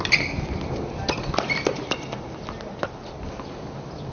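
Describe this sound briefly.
Tennis players' shoes squeaking and scuffing on a hard court, mixed with a scatter of sharp knocks.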